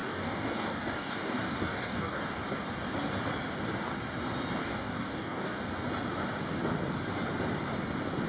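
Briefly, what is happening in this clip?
Wind blowing across the microphone: a steady, gusting rumble with no distinct events.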